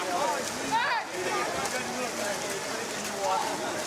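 Several people shouting and calling at once, with one louder shout about a second in, over the splashing of swimmers.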